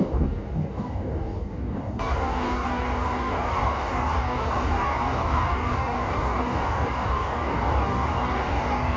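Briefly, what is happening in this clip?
JR local train running on the rails: a low rumble with irregular clacks and knocks from the wheels and carriage.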